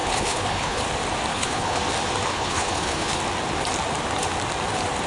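Steady rain falling on wet pavement and trees, an even hiss with a few sharper drop ticks, the clearest just before three and a half seconds in.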